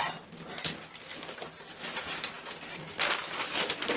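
Christmas wrapping paper being torn and crumpled as a gift is unwrapped, with a sharp crackle just under a second in and a dense run of tearing and crinkling from about three seconds in.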